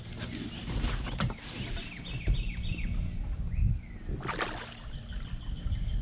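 A hooked bass splashing at the surface beside a boat as it is played and landed by hand, with water slapping against the hull. A few sharp splashes, the biggest about a second in and near the middle, over a steady low rumble.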